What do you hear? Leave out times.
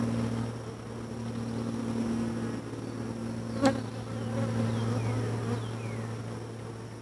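Honeybees buzzing around an open hive, a steady hum that swells and fades.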